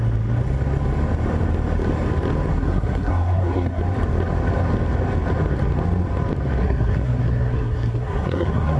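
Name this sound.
ATV engine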